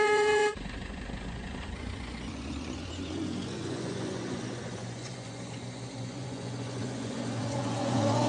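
Car engine running as the car drives, heard from inside the cabin, with a short car horn toot at the very start. The engine pitch rises briefly a few seconds in, and the engine grows louder near the end as the car pulls harder.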